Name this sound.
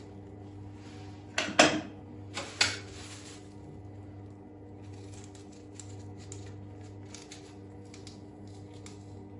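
plates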